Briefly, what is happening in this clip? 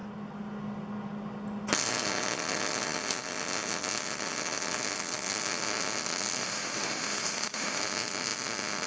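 MIG welding arc crackling steadily as weld is built up on the broken teeth of a steel gear.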